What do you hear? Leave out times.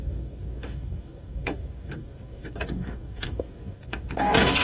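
Husqvarna Viking sewing machine being rethreaded by hand: scattered small clicks and taps of thread and machine parts.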